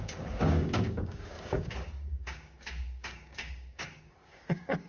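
Knocks and handling noise, then a few sharp clicks near the end as the ignition key of a Chevelle with a dead battery is turned; the engine does not crank.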